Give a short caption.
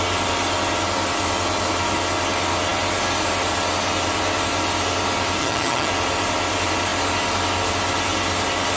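Vapor blasting: a 3D-printed wet-blasting nozzle sprays a steady hiss of compressed air and water-abrasive slurry onto a metal part, over a steady machine hum.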